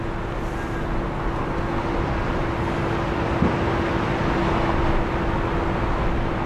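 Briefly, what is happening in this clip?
Airbus A319-132's IAE V2500 jet engines running at takeoff power as the airliner rolls down the runway: a steady, even noise with a constant hum.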